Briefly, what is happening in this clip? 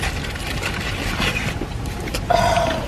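A person eating a sauced chicken wing close to the microphone: chewing with wet mouth noises and scattered small smacks and clicks.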